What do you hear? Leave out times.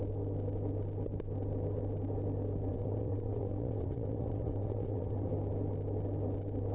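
Aquarium equipment running with a steady, unchanging electrical hum, and a few faint ticks here and there.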